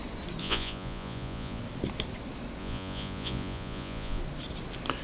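Scattered light clicks and taps of a small homemade wooden-stick contraption being handled and moved on a cloth-covered table, about five sharp ticks over several seconds.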